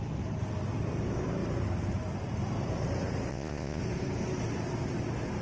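Large intercity bus's diesel engine running with a steady low rumble as the bus pulls out slowly at walking pace.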